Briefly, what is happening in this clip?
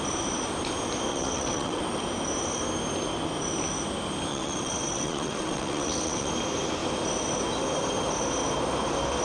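Forest insects calling steadily.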